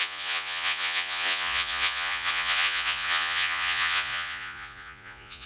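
A long metal stirrer clinking rapidly against the inside of a glass mason jar as a drink is stirred, a quick continuous rattle that eases off near the end.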